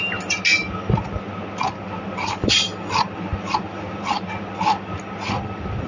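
Raw potato being cut into thin matchsticks on a bonti, a curved blade mounted on a floor board: faint, crisp slicing strokes, about two a second.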